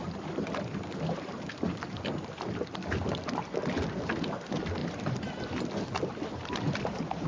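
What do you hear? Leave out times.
Boat under way on a lake: a steady rush of water with frequent small splashes against the hull, and wind buffeting the microphone.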